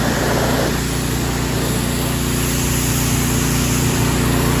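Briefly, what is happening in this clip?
Engine-driven pressure washer running steadily, with the hiss of its high-pressure water jet spraying the underside of a canopy.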